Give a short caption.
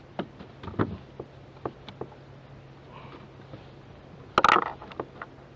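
Scattered knocks and clicks of a freshly caught fish and fishing gear being handled on a plastic kayak.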